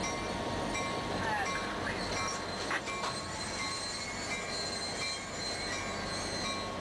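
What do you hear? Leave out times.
EMD FL9 diesel locomotive running, heard from its cab: the 567 prime mover and wheels on the rails make a steady loud din, with a faint regular ticking and some wheel squeal on the curving track.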